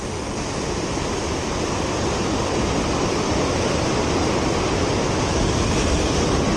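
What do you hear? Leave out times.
Sea surf washing over shoreline rocks.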